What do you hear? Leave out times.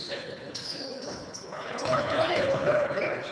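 Live basketball game sound in a gym: the ball bouncing on the hardwood court among players' and benches' untranscribed shouts, all echoing in the large hall.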